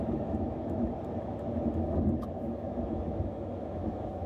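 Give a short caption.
Steady rumble of a car driving at town speed, engine and tyre noise on asphalt, with a couple of low thumps from bumps in the road.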